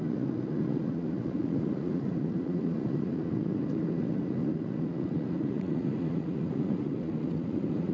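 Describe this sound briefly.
Steady cabin noise of a Boeing 737 climbing, heard from inside the passenger cabin: jet engine and airflow noise, strongest in the low range, with a faint steady high tone above it.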